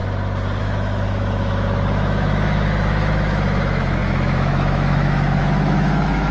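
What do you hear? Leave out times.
John Deere 5103 tractor's three-cylinder diesel engine running steadily under load while pulling a rotavator through a field, getting gradually louder as the tractor comes closer.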